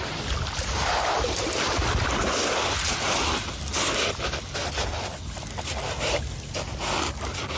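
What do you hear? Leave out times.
Small waves washing up over a pebble beach, each swash rising and fading.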